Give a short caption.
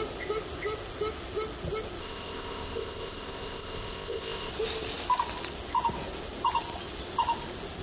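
Steady high-pitched insect chorus.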